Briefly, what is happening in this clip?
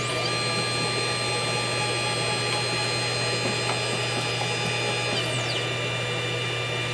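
CNC 3018 PRO laser engraver's stepper motors whining as the gantry and laser head travel.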